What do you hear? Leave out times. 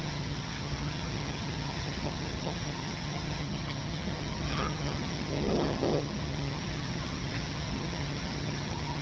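Steady cockpit noise of an Airbus A319 slowing and taxiing just after landing, its engines at idle.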